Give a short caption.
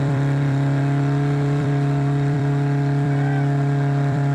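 Portable fire pump's engine running at high throttle.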